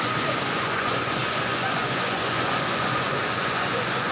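Heavy rain falling steadily, a dense even hiss, with water pouring off a roof edge and splashing onto the pavement.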